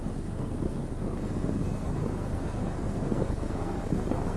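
Steady hiss and crackle of a worn 1930s optical film soundtrack, with faint scattered ticks and no other clear sound.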